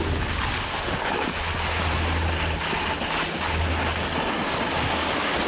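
Wind buffeting the camera microphone in a low rumble, over the steady hiss of a snowboard sliding and scraping across packed snow, with a few sharper scrapes about halfway through.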